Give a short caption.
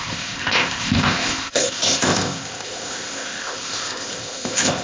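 LEGO combat robots' small electric motors humming while their plastic brick bodies knock, clatter and scrape against each other and the wooden arena floor.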